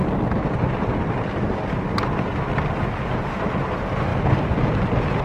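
Car driving on a wet dirt road in rain, heard from inside the cabin: a steady low rumble of engine and tyres with rain noise on the car. A single click comes about two seconds in.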